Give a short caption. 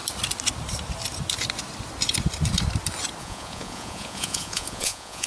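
Small plastic clicks and taps from a wireless room thermostat's casing, clips and circuit board being handled and prised apart with a screwdriver.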